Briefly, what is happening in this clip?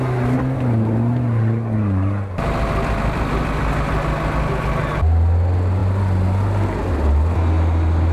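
Off-road 4x4 engines running and revving in mud, the sound changing abruptly several times as one vehicle gives way to the next.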